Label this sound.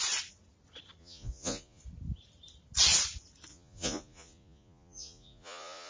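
belt sander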